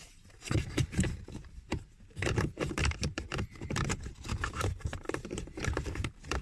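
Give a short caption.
Small plastic cabin-filter cover being handled and worked into its housing by hand: a long run of light plastic clicks, taps and scraping.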